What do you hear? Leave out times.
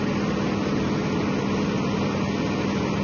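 Large sheet-metal bending machine running in a steel workshop: a steady mechanical hum with a low drone under a constant noisy wash.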